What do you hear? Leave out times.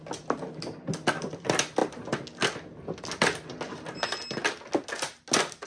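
Mahjong tiles clacking on the table and against each other in quick, irregular clicks.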